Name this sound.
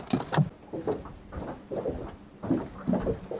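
fish in cooler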